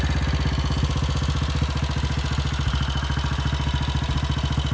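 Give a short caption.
1952 BSA C11's 249 cc single-cylinder overhead-valve engine running.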